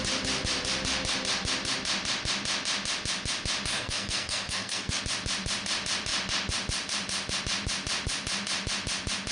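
Q-switched tattoo-removal laser firing rapid pulses into newspaper ink, each pulse a sharp snap, about six a second, in an even train that stops suddenly near the end.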